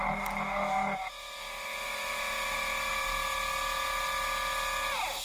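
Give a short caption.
CNC machining centre milling with a 1-inch five-flute Tungaloy DoFeed high-feed cutter, the cut loud and dense.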